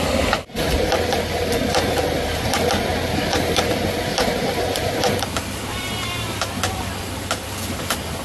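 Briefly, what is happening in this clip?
Irregular sharp taps and clicks from hand tools at work on a frame, about a dozen unevenly spaced, each ringing briefly.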